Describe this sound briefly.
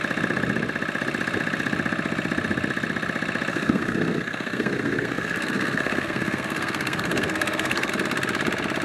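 Two-wheel walking tractor's single-cylinder diesel engine running continuously under load as it tries to drive its mud-caked wheels and a loaded rice-sack trailer out of deep mud.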